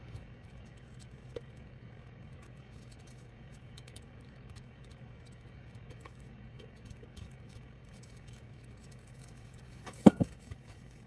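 Hard resin casting being handled and trimmed at a work table: faint scrapes and small clicks, then two sharp knocks close together about ten seconds in, over a steady low hum.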